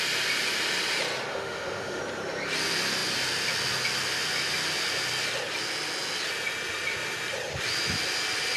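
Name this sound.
RC excavator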